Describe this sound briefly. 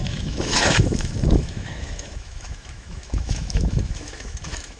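Freeride mountain bike ridden fast over pavement and asphalt, heard from a bike-mounted camera: wind on the microphone and tyre rumble, broken by sharp clicks and knocks from the bike.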